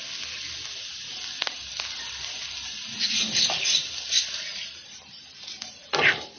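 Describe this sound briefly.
Chopped onions sizzling in hot oil on an iron tawa.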